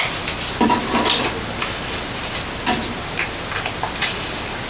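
Soft, irregular clicks and light rustles of paper and felt being handled as a paper pattern piece is pinned onto felt, about half a dozen small sounds spread unevenly.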